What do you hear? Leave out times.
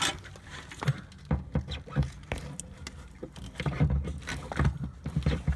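Irregular clicks, knocks and rubbing as a replacement fuse box taken from an '85 Chevy pickup is handled and fitted against a bracket under the dash, with dull handling bumps on the microphone.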